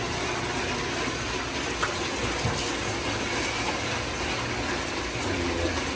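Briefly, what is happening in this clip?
Steady rushing of water.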